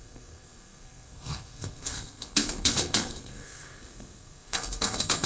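Pitbull's claws clicking and tapping in quick runs, once about one and a half seconds in and again about four and a half seconds in.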